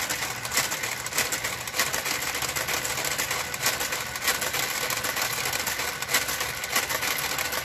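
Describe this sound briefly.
Brother KG-93E motorised garter carriage running along a knitting machine's needle bed: a steady motor hum with frequent irregular clicks as it works the needles.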